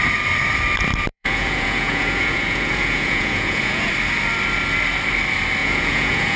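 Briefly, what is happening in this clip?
Amphibious tour truck under way on a river: a steady engine note with a whine, and water rushing along the hull.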